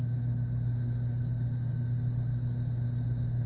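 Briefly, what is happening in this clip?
Steady low mechanical hum.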